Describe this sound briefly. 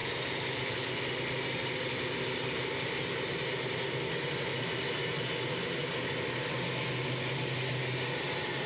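Newly built single-cylinder vertical steam engine running, a steady mechanical noise with hiss.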